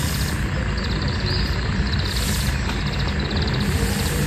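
Outdoor dawn ambience: a steady low rumble with several short bursts of rapid, high-pitched trilling from small birds.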